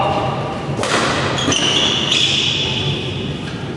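A sharp crack of a badminton racket striking the shuttlecock about a second in, ringing briefly in a large hall, followed by court shoes squeaking on the floor for over a second as the players move.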